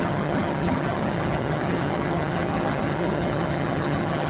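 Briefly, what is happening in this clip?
Steady rushing noise of a glassblowing studio's gas furnace and glory-hole burners, even in level throughout, with a few faint light clicks.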